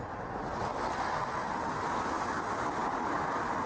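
Jet roar of a four-engine Airbus A340-600, its Rolls-Royce Trent 500 engines at takeoff power as it climbs away. It is a steady rushing noise that swells slightly about a second in.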